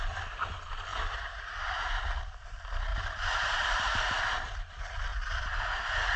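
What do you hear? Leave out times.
Snowboard sliding and carving down a snowy piste, its base and edges scraping on the snow in a steady hiss that swells and dips with the turns, with wind rumbling on the microphone.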